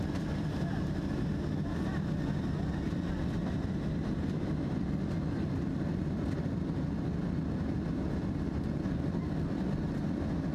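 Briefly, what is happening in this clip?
Cabin noise inside a Boeing 767-300 taxiing on the ground: a steady, loud low rumble of the jet engines at taxi power and the airframe rolling over the pavement, heard through the window seat.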